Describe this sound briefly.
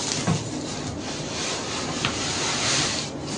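Large corrugated cardboard box being handled: flaps rustling and scraping as it is pulled open and tipped over.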